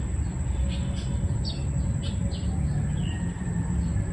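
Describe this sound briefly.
Lesser banded hornet's (Vespa affinis) mandibles clicking and scraping against a clear plastic queen cage as it chews honey bee larvae: many short, faint clicks scattered irregularly over a low rumble.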